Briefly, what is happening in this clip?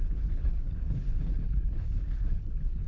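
Heavy, loud low rumble of a vehicle on the move.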